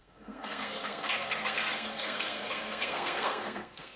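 Steady rush of running water, starting about half a second in and fading out just before the end.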